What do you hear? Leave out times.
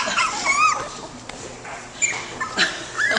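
Young puppies making short, high calls that bend in pitch as they play.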